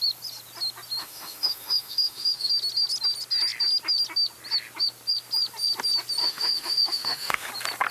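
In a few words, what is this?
duckling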